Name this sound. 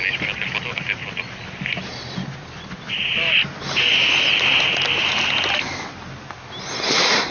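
walkie-talkie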